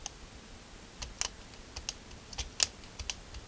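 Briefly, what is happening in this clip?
Plastic piano-key transport buttons of an opened Atari XC12 cassette mechanism clicking as they are pressed and released, a faint irregular series of sharp clicks. The fast-forward and rewind keys are being worked to check that the mechanism engages.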